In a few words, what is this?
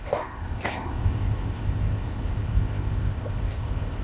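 engine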